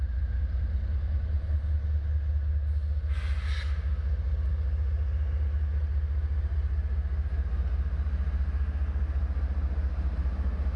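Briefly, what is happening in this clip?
GE ES44AC diesel-electric locomotive's V12 diesel engine working as it pulls a long train away, a steady deep rumble that grows as the unit comes past.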